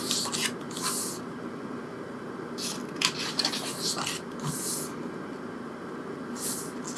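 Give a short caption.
Pages of a glossy photobook being turned and smoothed by hand.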